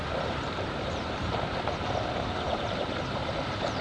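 Steady outdoor ambience of a hillside city: an even low hum and hiss, with a few faint high chirps now and then.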